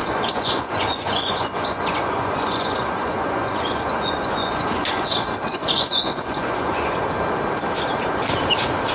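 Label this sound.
songbird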